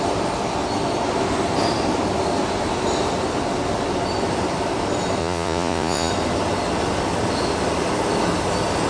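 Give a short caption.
A Tangara double-deck electric train pulls into an underground platform and brakes to a stop.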